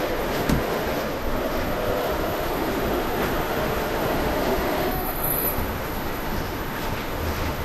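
Bugatti Chiron's quad-turbocharged W16 engine idling steadily.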